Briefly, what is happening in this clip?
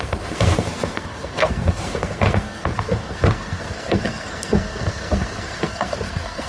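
Irregular plastic clicks, knocks and rustling as a Honda Civic's fuel pump and filter module is worked by hand down into the fuel tank opening.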